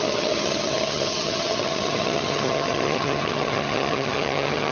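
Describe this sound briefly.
E4 series Max double-decker Shinkansen pulling out of the station and gathering speed past the platform. Its traction motors give a whine that climbs slowly and steadily in pitch over the rolling and running noise of the cars.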